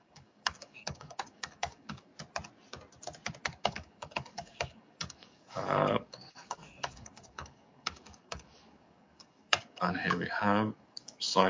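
Typing on a computer keyboard: a quick run of key clicks for about five seconds, a short break, then a shorter run. A voice is heard briefly near the end.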